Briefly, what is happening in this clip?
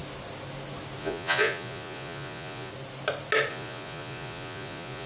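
Spoon, plastic food processor bowl and glass jar clinking and knocking together while thick peanut butter is scraped from the bowl into the jar.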